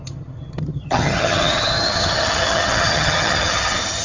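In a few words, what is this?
miter saw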